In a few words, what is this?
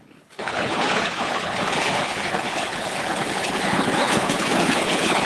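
ride-on toy car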